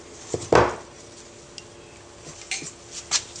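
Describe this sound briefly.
Sharp metallic snaps of a spring-loaded center punch driving the float pivot pin out of a Honda Z50A carburetor held in a vise. The snaps come singly and in two quick groups of three, with light tool clinks and rubbing between them.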